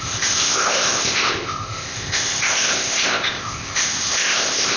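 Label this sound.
spray gun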